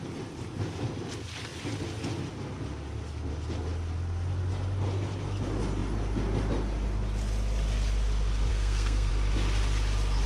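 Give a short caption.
Gusty wind buffeting the microphone.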